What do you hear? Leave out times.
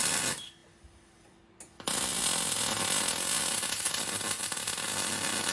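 Electric arc welding on the steel gearbox crossmember with an inverter welder.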